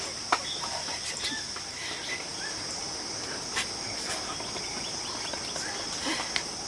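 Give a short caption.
Insects droning steadily in a high band, with a few sharp clicks and some faint short bird chirps scattered through.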